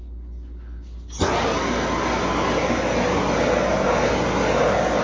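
Handheld gas torch lit with a sudden start about one and a half seconds in, then a steady flame hiss as it is passed over wet epoxy resin.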